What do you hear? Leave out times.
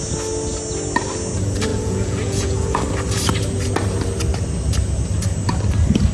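A handful of sharp, isolated taps on a hard tennis court.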